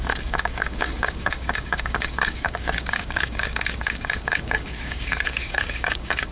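Stir stick scraping round the sides of a small paper cup while mixing two-part clear casting resin and hardener, in quick faint strokes about three to four a second that stop shortly before the end.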